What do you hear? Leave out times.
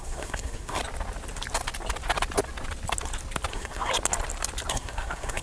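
Close-miked eating sounds: a quick, uneven run of wet smacking and chewing clicks as a curried chicken leg is bitten and chewed, over a steady low rumble.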